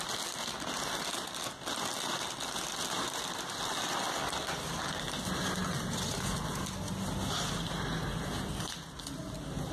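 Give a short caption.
Clear plastic polybag crinkling and rustling in uneven bursts as hands open it and pull out a pair of shorts.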